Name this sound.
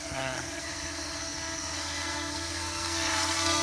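drone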